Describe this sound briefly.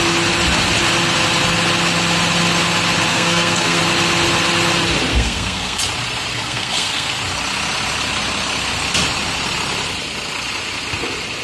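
Rear-loading garbage compactor truck running its hydraulic packer: the engine is held at raised revs with a steady drone and whine.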